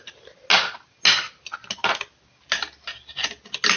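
Light metal clicks and taps as a presser foot is handled and seated into a quick-change foot clamp on an industrial sewing machine: about half a dozen sharp clicks with smaller ticks between them.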